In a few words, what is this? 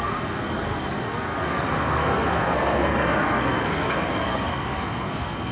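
diesel locomotive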